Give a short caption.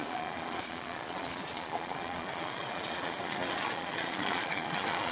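Siemens Duewag articulated tram rolling past on street track, a steady rumbling run with a few sharp knocks from the wheels on the rails.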